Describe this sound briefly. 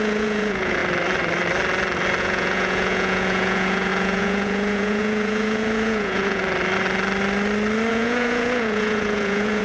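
HPI Baja 5B SS RC buggy's two-stroke petrol engine running at speed, heard from on board, with a rushing noise of wind and tyres underneath. Its high, steady note dips and climbs back several times as the engine speed falls and rises.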